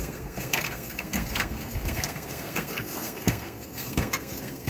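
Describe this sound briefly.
Footsteps crunching in snow on snow-covered metal stairs, as a person and a dog climb: irregular crunches and light knocks.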